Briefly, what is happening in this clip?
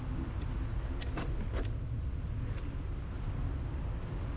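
Wind buffeting the microphone: a steady low rumble.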